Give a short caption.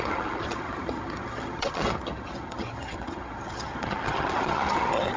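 Stock plastic air box being pulled and worked loose in a Mini F56's engine bay: plastic rubbing and scraping.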